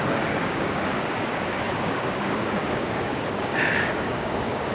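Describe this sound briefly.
A creek running steadily, an even rush of water.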